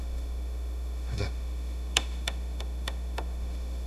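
Steady electrical mains hum from the recording or sound system, with several short, soft clicks in the middle, the sharpest a little past two seconds in.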